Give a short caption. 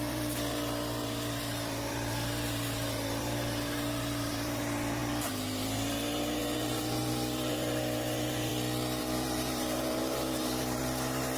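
Petrol brush cutter engine running at high speed while its blade cuts through weeds.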